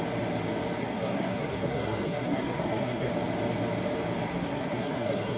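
Steady low hum and hiss of room background noise with faint steady tones, unchanging throughout and with no distinct event.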